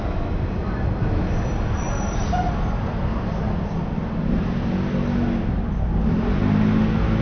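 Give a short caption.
Steady city traffic and road noise from a car driving on downtown streets: a low rumble of engine and tyres with other vehicles passing.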